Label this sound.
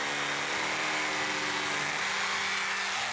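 power drill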